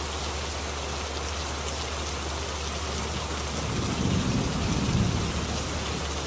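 Steady rain falling, with a low rumble of thunder swelling about three and a half seconds in and fading before the end.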